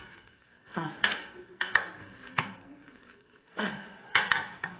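Hand tools clanking and clinking on metal mower-engine parts during assembly: about seven sharp, irregular metallic knocks, each with a short ring.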